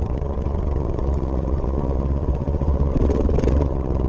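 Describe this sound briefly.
KTM dirt bike engine running under load on a gravel trail, the revs rising and falling as the throttle opens and closes. There are a few brief bursts of rushing noise along the way.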